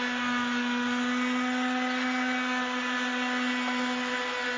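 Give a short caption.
Electric orbital finishing sander with 220-grit paper running steadily on mahogany, giving a high, even buzzing hum.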